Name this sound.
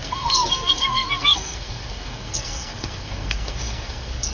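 songbird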